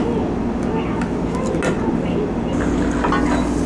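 A metal spoon scooping sugar out of a ceramic canister, with light scraping and two sharp clinks of the spoon on the dishes, the louder one a little under two seconds in.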